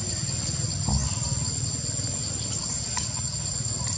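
Steady, high-pitched insect chorus, with a low rumble underneath and a few faint clicks near the end.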